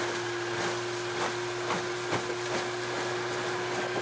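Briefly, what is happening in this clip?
A jon boat's motor running steadily under way, a constant whine over a rushing haze of wind and water, with a few light knocks.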